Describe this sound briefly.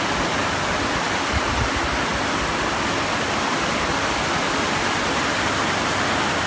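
Rows of paddlewheel aerators churning a shrimp pond, a steady rushing splash of water thrown up by the spinning paddles.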